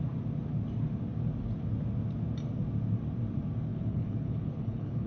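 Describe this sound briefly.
Steady low roar of a glassblowing furnace burner, with a few faint clicks of a metal shaping tool against the hot glass.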